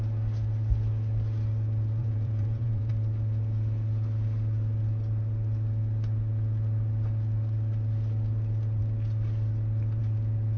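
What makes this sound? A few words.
frying eggs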